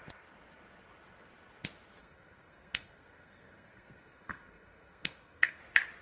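Finger snapping: a series of sharp single snaps, spaced out at first, then four in quick succession near the end.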